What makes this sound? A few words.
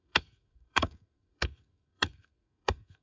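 wood chopping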